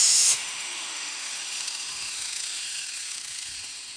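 Ryobi angle grinder grinding the steel edge of a lawn mower blade held in a sharpening jig, loud until about half a second in. Then it comes off the blade and runs on more quietly, its pitch falling as it winds down and fades.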